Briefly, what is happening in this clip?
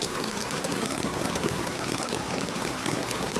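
Steady rain falling, an even hiss dotted with many sharp ticks of drops striking.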